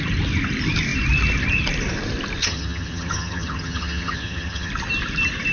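Creek water trickling steadily, with faint high chirps throughout and one sharp click about two and a half seconds in.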